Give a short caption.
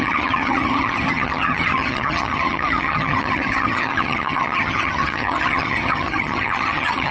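A large flock of month-old broiler chickens crowded in a shed, a continuous din of many overlapping short clucks and cheeps with no single bird standing out.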